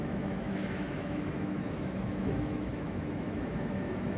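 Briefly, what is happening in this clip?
Steady drone of industrial machinery running, with a low hum and a few faint ticks.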